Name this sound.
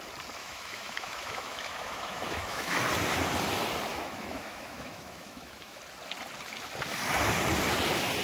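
sea waves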